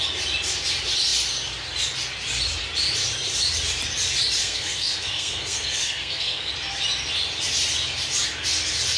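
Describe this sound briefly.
Budgerigars chirping and chattering in a steady, unbroken stream of short high chirps and clicks.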